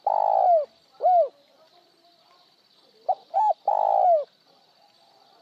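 A spotted dove calls two cooing phrases, each of short notes and one longer falling coo. The first phrase ends with one short extra note after the long coo, the 'một hậu' (one tail note) call that keepers prize. The second stops plainly on the long coo without a tail note.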